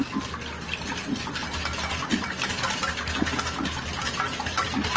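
Hand whisk beating a milk, yogurt and vanilla mixture in a glass bowl: continuous sloshing of the liquid with many quick light clicks of the whisk against the glass.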